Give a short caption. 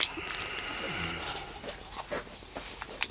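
A small packet being torn open and crinkled by hand, with many irregular sharp crackles and clicks.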